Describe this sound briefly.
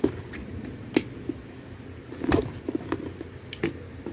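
Handling of a leather handbag: scattered soft knocks and clicks as its flap and clasp are closed and the bag is tilted and moved.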